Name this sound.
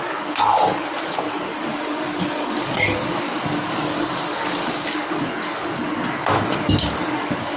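spoon on pan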